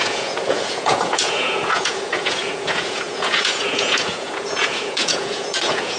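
Footsteps on a rocky dirt trail: irregular, faint crunching steps on grit and stones.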